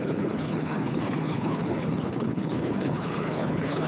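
Honda motorcycle being ridden at a steady speed: the engine running with steady road and wind noise and no change in pace.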